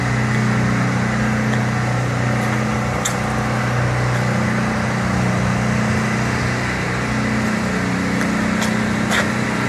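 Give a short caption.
An engine running steadily at an even speed.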